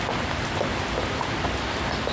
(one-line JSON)
{"title": "埔里鎮桃米里水上巷3-3, Taiwan - raindrop", "date": "2016-04-27 06:38:00", "description": "raindrop, Bird sounds, Traffic Sound\nZoom H2n MS+ XY", "latitude": "23.94", "longitude": "120.92", "altitude": "480", "timezone": "Asia/Taipei"}